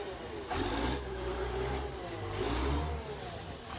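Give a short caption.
Forestry skidder's diesel engine running under load as the machine drives, its revs rising and falling several times.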